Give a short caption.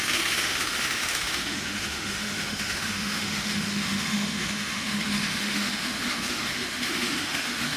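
Battery-powered Plarail C61 20 toy steam locomotive's small motor and gearbox whirring as it runs laps on plastic track, with the wheels rattling over the track joints.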